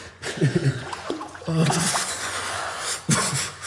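A man laughing breathlessly and panting, in several short voiced bursts with breathy exhales between them.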